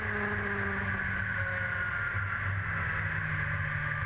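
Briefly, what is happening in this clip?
Dirt-track race car engine heard from inside the cockpit, running loud and continuous as the car laps.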